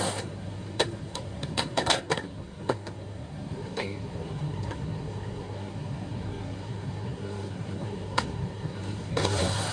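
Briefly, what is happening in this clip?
Electric mini food chopper's motor running steadily as it purees vegetables.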